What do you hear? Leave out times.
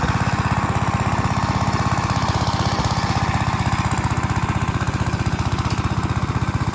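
A circa-1970 Gravely walk-behind tractor with a brush-hog attachment: its engine runs steadily at a loud, even drone while the two stacked rotary blades spin as it is pushed into brush.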